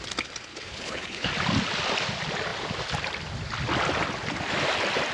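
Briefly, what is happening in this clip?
Wind buffeting the microphone over small waves washing on the shore, coming in uneven surges.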